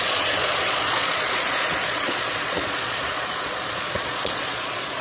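Hot oil tempering in an aluminium pressure cooker sizzling as wet mixed lentils (moong, toor and masoor dal) are poured in: a loud, steady hiss that slowly dies down, with a few light taps of the steel ladle.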